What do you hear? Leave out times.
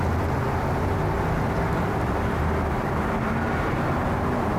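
Steady road-traffic rumble, a low, even background noise without distinct events.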